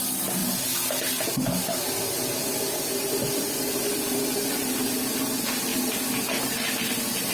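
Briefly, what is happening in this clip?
A steady hiss like running water, with light clicks and knocks scattered through it as a spoon works salad in a plastic bowl.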